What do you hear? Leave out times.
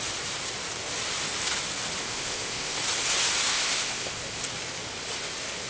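Electroacoustic performance sound from loudspeakers.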